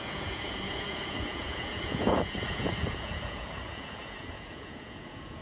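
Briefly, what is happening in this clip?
Class 350 Desiro electric multiple unit pulling out.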